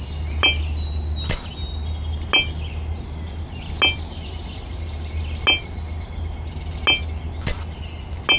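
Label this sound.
miniature bricks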